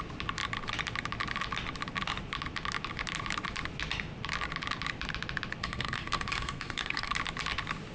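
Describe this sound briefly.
Fast, continuous typing on an Akko ACR Pro 75 gasket-mount mechanical keyboard fitted with Akko CS Crystal linear switches and PBT double-shot ASA-profile keycaps: a dense run of soft keystroke clacks.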